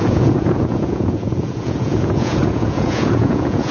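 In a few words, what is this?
car engine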